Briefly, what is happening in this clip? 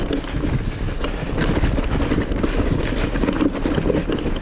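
Wind rushing over the microphone and mountain-bike tyres rolling over a wet, rocky, muddy track at speed, with the bike rattling over the bumps.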